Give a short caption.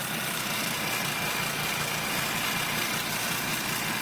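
Lawn mower engine rigged as a canoe outboard motor, running steadily.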